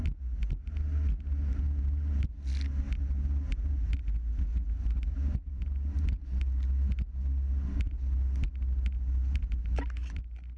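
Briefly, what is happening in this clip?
Yamaha GP1300R jetski's two-stroke engine running at speed over choppy water, with many short knocks from the hull hitting the chop and wind on the microphone.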